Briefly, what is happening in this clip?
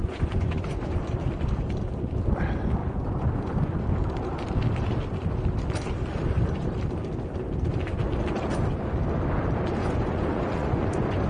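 Mountain bike rolling along a rough gravel track: tyre noise and the bike and camera mount rattling, with many scattered sharp clicks, under a steady rumble of wind on the microphone.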